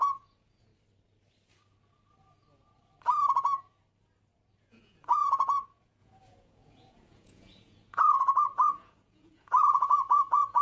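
Zebra dove (perkutut) cooing in five phrases a few seconds apart, each a quick run of stuttering coos. The last phrase is the longest, a string of about seven rapid notes.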